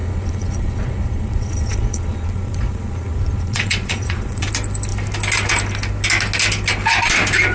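Keys jangling and metal clinking and rattling as a padlocked steel gate is unlocked and opened, with one sharp clank about six and a half seconds in. A steady low hum runs underneath.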